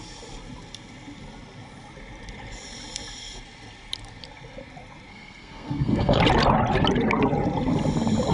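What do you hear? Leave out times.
A scuba diver breathing through a regulator underwater.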